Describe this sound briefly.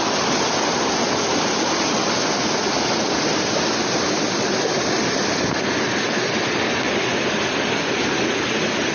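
Stream water rushing and tumbling over rock slabs in a small cascade.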